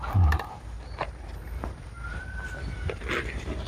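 Caisim (choy sum) plants being cut at the base with a small knife and handled, leaves rustling, with a few sharp snaps of stems. A short grunt-like vocal sound comes near the start, and a faint thin whistle is heard midway.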